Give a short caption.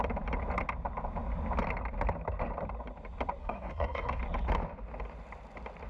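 Log flume boat riding through its water trough.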